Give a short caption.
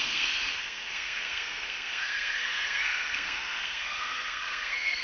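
Water running down a fibreglass water slide flume, a steady hiss.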